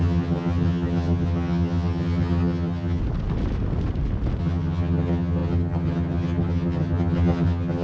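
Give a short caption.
Loud, steady low rumble of wind buffeting the microphone.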